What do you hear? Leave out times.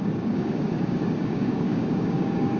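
Airbus A340-600 cabin noise on final approach: a steady low rumble of airflow and engines heard from a seat beside the wing.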